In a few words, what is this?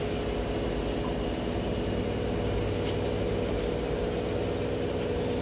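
range hood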